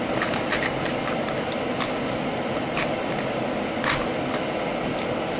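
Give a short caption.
Small metal parts clicking and clinking in a clear plastic parts box as hands sort through it for copper washers. There are scattered light clicks.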